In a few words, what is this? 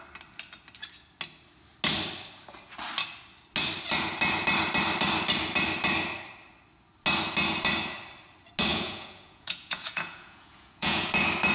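anvil hammering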